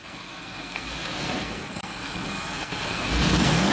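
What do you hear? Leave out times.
Mercedes G500's V8 engine revving as the 4x4 pulls through deep mud ruts.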